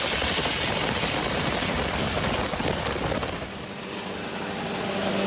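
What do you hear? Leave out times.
A longtail boat's engine revs up hard.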